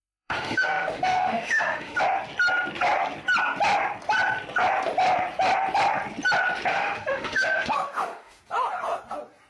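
A dog barking over and over in quick short barks, about two a second, which stop shortly before the end.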